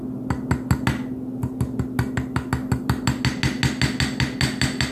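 Small hammer's metal face tapping a revolver front sight blade down into its channel on the barrel to seat it flush: a run of light, sharp metal-on-metal taps. The taps are sparse at first, then from about halfway come quicker and louder, about five a second.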